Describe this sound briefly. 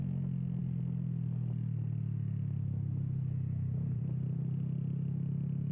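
Cammed Honda Grom's 125 cc single-cylinder engine running through an aftermarket 2 Brothers Racing exhaust while riding.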